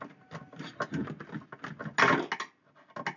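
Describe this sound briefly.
Screws being driven by hand into a washing machine gearbox's steel mounting plate: irregular metallic clicks, taps and scrapes of the tool and screws, with two louder rattles.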